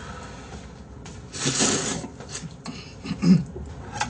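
A person slurping noodles: one long, loud slurp about one and a half seconds in, then a few shorter slurps.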